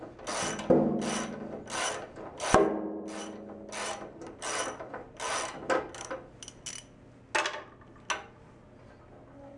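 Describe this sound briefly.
Hand tools working a small nut on a Kohler K-series engine.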